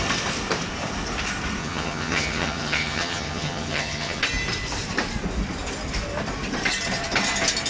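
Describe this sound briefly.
Hitachi ALCO HBU-20 diesel-electric locomotive and its passenger train pulling into a station.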